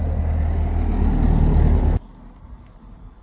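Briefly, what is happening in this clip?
A motor vehicle's engine running close.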